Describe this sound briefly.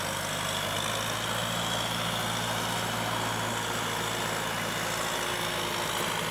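Kubota M6040SU tractor's diesel engine running steadily as the tractor ploughs a muddy rice paddy.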